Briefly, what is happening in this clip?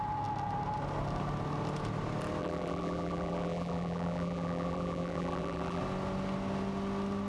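Peugeot 306 XSi's four-cylinder engine under load, heard from inside the car at track speed.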